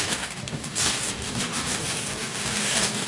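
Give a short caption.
Pink gift wrapping paper being ripped and crinkled by hands as a large box is unwrapped.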